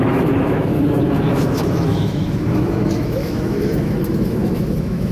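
Loud, steady street noise: many voices of a crowd talking at once over a rumble of traffic.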